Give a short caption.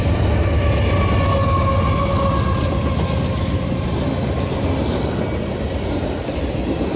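Freight train cars rolling past close by: a steady rumble and clickety-clack of steel wheels on the rails.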